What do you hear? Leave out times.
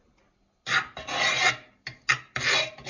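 A hand rubbing lard over the inside of an unglazed earthenware sač, scraping against the rough clay.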